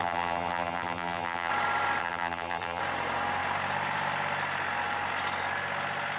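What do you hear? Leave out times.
Diesel engine of a TYM T413 sub-compact tractor running steadily as the tractor drives across the paddock, dragging its grapple tines through the grass.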